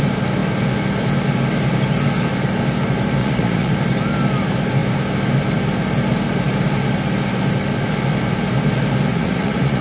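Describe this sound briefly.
A steady low mechanical hum with a faint hiss above it, unchanging throughout.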